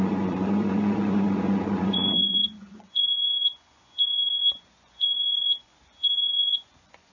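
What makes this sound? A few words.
washing machine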